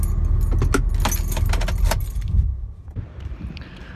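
Car keys jangling and clicking against the steering column as the ignition key is turned and pulled out, over the low rumble of the idling car engine, which cuts out about two-thirds of the way through.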